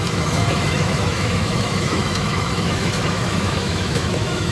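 Steady low roar of a gas burner under a wok, with hot oil sizzling around kachoris deep-frying.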